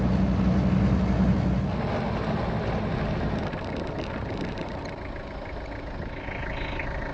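Toyota Hilux engine and road noise heard from inside the cab while driving, a steady low hum. About one and a half seconds in, the hum fades into a quieter, rougher noise.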